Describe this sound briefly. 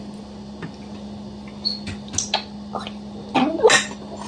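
A few light clinks and knocks of metal spoons against small enamel serving bowls as the bowls are handled on a table.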